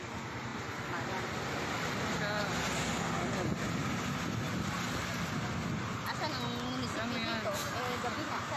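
A motor vehicle engine running close by, over street traffic noise, with indistinct voices talking.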